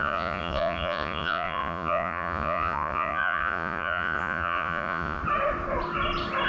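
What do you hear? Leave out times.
A pack of rabbit hounds baying faintly while running a rabbit: many short, overlapping bawls and yelps that keep up without a break.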